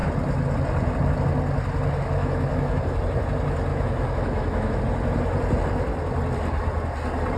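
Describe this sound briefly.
Diesel engine of a Kirovets K-700 tractor running steadily while its crane holds a seeder aloft.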